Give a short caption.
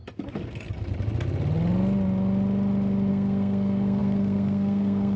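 Petrol walk-behind rotary lawn mower pull-started.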